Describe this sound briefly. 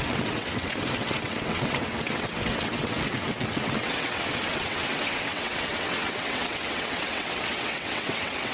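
Heavy rain falling steadily, a dense even hiss of drops hitting water and leaves.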